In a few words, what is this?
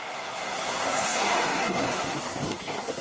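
freight train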